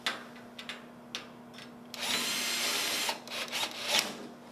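Cordless drill-driver running for about a second, driving a T30 screw into a steel enclosure frame to fasten a hinge. Sharp metal clicks and knocks come before it and a cluster of knocks follows, as the parts and tool are handled.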